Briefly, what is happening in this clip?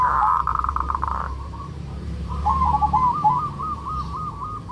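Male zebra dove (local perkutut) giving its rolling 'ngerot' (kerot) call, the call of a bird in breeding condition: fast runs of short curling coos.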